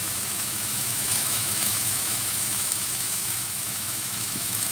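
Ground beef sizzling in oil in a frying pan: a steady hiss of frying.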